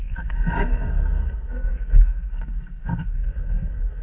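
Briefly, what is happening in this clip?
Underwater sound on a scuba dive.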